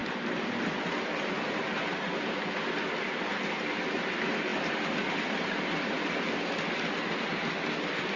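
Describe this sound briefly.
OO gauge model trains running on the layout: a steady, even rattling hiss of small metal wheels on the track and the locomotives' motors, with a few faint clicks.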